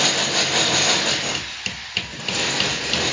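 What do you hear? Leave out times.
Handheld electric power tool running hard in long stretches, with a steady high whine over a dense grinding-rattling noise.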